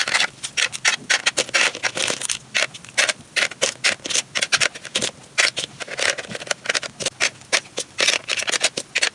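Plastic highlighter and marker pens set down one after another into a clear acrylic drawer: a quick, irregular run of light plastic clicks and taps, about five a second.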